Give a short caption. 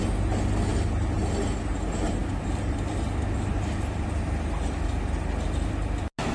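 Diesel trains running through a station: a steady low diesel engine drone.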